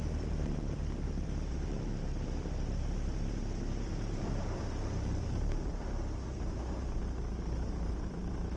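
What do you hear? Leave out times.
Onboard sound of a 103-inch Laser RC model aircraft's GP123 engine and propeller, throttled back in steps as it comes in to land and settling to a low idle on the ground, with a steady hiss of airflow over the airframe.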